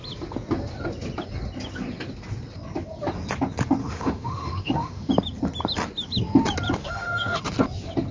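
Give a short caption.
Newly hatched chicks peeping softly with many short, high cheeps, while the broody hen sitting over them clucks low now and then.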